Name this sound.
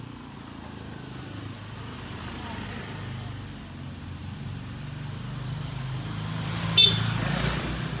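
vehicle horn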